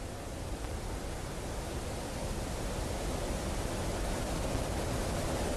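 Wind on an outdoor nest camera's microphone: a steady rushing noise with a low, uneven rumble that slowly grows louder.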